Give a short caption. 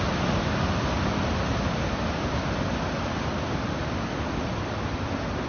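Whitewater rapids below a waterfall.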